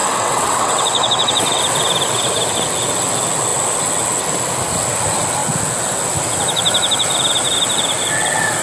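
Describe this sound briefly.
Insects trilling.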